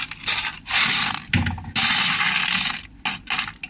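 Several bursts of crackling, rustling handling noise about a second apart, then a few short clicks near the end.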